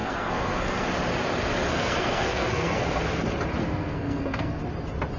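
Steady rushing noise like wind, swelling a little in the first half, with a few faint clicks near the end.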